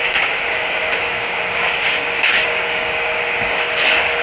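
A few light knocks and clicks over a steady low hum, the sharpest knock about two and a half seconds in.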